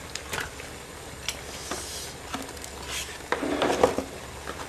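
A metal spoon and dishes clinking and scraping as rice is scooped into a wide metal pan of ramyeon stew, with scattered short knocks and a louder clatter about three to four seconds in.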